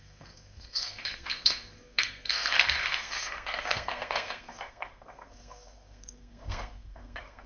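A walnut in its shell clicking and skittering on a ceramic tile floor as a kitten bats it about, with sharp knocks about one and a half seconds in and a stretch of scuffling just after.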